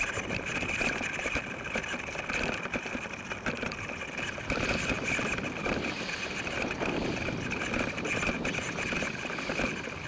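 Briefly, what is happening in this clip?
Wind rushing over the microphone of a small camera hung from a kite line.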